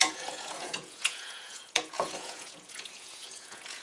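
Wet squelching and swishing of spaghetti being stirred through thick tomato meat sauce in a stainless steel stockpot, with a few sharp knocks of the spoon against the pot.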